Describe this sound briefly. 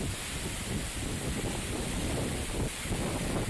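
Heavy tropical downpour in a storm: a steady roar of rain pouring off roof edges and splashing onto concrete.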